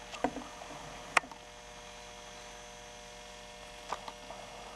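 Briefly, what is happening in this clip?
A steady electrical hum.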